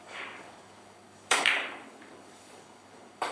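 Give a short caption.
Carom billiard balls clicking sharply as a shot is played.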